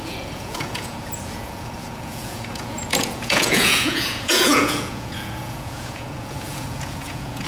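A person coughing, twice, around the middle, over a steady low hum.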